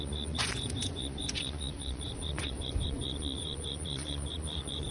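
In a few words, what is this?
insect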